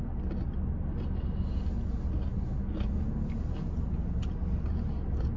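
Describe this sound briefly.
Steady low rumble and hum of a car heard from inside its cabin, with a few faint chewing clicks.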